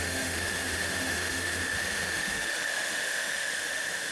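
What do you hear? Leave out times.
Apron noise at a parked Boeing 737-300 freighter.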